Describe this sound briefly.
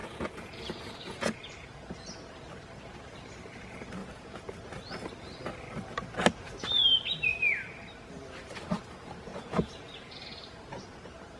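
Scattered light taps, knocks and rustles of hands handling a cardboard box trap and its stakes.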